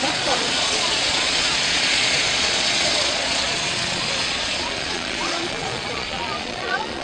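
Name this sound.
airplane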